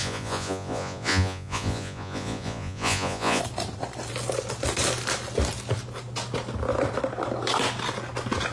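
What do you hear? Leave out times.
A Bowman baseball card box being torn open and handled: crinkling and tearing of its wrap and cardboard.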